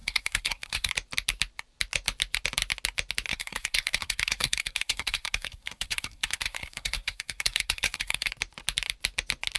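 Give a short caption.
Fast, continuous typing on a GAS67 mechanical keyboard modded for a poppy, clacky sound: Akko CS White linear switches under ABS doubleshot keycaps, with a PE foam mod. It gives a dense, unbroken stream of sharp key clacks.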